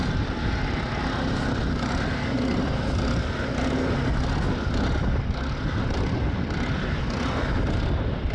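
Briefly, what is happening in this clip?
Small gasoline engine of a concrete curbing machine running steadily, with wind noise on the microphone.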